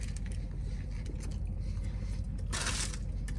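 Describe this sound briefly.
Steady low hum inside a car.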